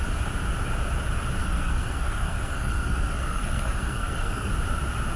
far frogs
愛知 豊田 frog